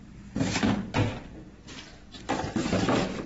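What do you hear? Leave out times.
Cardboard boxes being handled and set into a plastic refrigerator storage bin: a few short, soft knocks and scrapes with quiet gaps between them.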